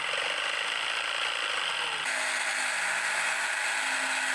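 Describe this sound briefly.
Corded electric jigsaw running and sawing across a wooden plank, a loud steady buzz of motor and reciprocating blade.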